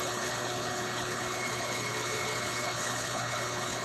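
Vacuum cleaner running steadily at a constant pitch.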